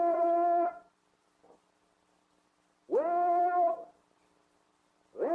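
A man's voice holding long, drawn-out words at a high, steady pitch, chanted rather than spoken. It comes three times, a couple of seconds apart.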